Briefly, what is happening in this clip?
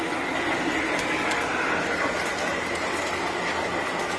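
Tinplate model trains running on three-rail metal track: a steady rumble and clatter of metal wheels on the rails, with a steady hum underneath.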